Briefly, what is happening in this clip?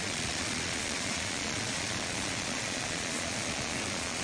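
Rushing stream water running over rocks, a steady noise.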